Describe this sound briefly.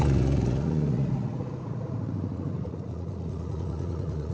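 GM 6.0-litre L96 V8 engine running on a test stand.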